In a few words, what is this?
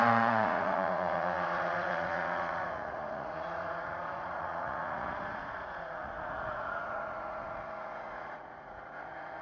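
paramotor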